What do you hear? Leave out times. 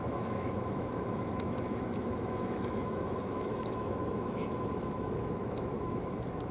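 Steady engine noise of an airfield ramp with a faint high whine and scattered light clicks.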